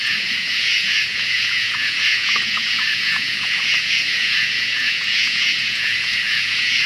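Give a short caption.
Steady, dense high-pitched chorus of night insects, with faint scattered clicks of raccoons picking at and chewing food on a wooden table.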